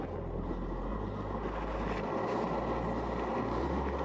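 Longboard wheels rolling over paving slabs: a steady, coarse rumble as the board cruises.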